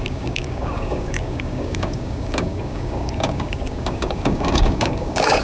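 Small clicks and taps of hands working a jig hook out of a bluegill's mouth and rethreading a soft-plastic bait, over a steady low rumble. A low thump comes a little past four and a half seconds in, followed shortly by a short noisy burst.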